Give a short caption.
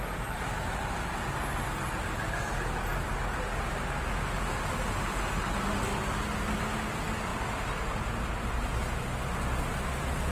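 Steady road traffic noise, vehicles running with a low continuous hum and no distinct events.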